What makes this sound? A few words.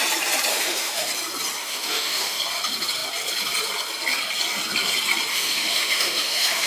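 waterfall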